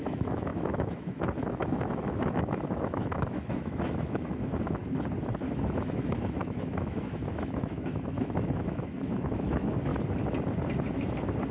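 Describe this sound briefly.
Pakistan Railways passenger train running at speed, heard from an open doorway of a coach: a steady rumble of wheels on the track, mixed with wind rushing over the microphone.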